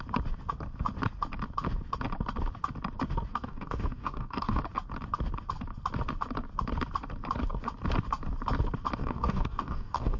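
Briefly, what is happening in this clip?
A ridden pony's hooves clip-clopping in a steady, even run of hoofbeats.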